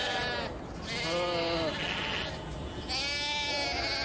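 Domestic sheep bleating three times, each call lasting about a second; the middle call is lower-pitched than the other two.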